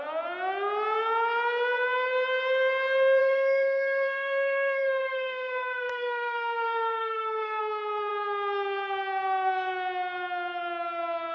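An air-raid siren winding up over about four seconds to a steady wail, then slowly winding down in pitch.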